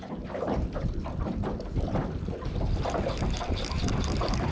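Wind buffeting the microphone, an uneven low rumble, with water lapping underneath.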